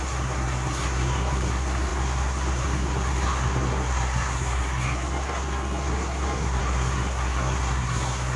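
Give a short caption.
Case 580 Super K backhoe loader's diesel engine running steadily while the backhoe digs.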